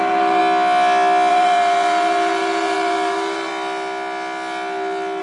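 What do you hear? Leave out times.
Federal Signal Thunderbolt outdoor warning siren sounding a steady alert tone, swelling and fading as its horn rotates. The pitch wavers slightly, the sign of an ailing siren.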